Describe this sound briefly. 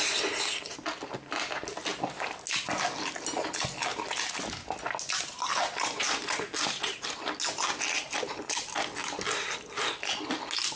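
Close-miked crunching and chewing of crispy-battered fried chicken: the crust crackles in many quick, irregular bites and chews, with wetter chewing between them.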